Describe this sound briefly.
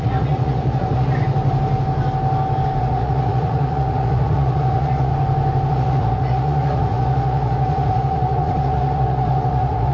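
Inside the cabin of a 2008 New Flyer D35LF transit bus under way, its Cummins ISL diesel and Allison B400R automatic transmission making a steady, very rumbly low drone.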